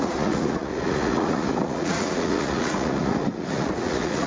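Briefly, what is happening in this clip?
Freight train of loaded open box wagons running through a station at speed.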